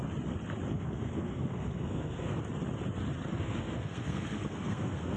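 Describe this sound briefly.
Loud, steady wind noise on the microphone over the wash of small sea waves against rocks.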